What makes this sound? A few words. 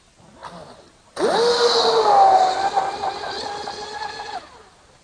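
RC boat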